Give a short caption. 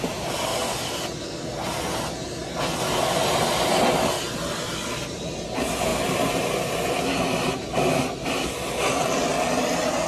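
Shop vacuum running steadily as its hose sucks standing water and residue out of a refrigerated produce case's drain pan, with irregular knocks as the nozzle moves along the pan.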